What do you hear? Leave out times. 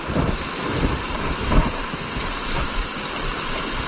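A small stream running over rocks: a steady rush of water. Wind rumbles on the microphone, with a few knocks.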